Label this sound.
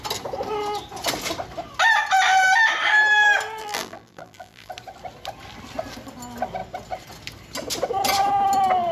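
rooster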